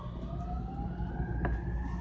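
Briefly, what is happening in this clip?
Electric train's inverter-driven traction motors whining as it accelerates.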